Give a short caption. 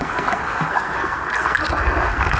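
Kayak paddle strokes in calm sea water: the blade dips and splashes, with drips and light gurgling.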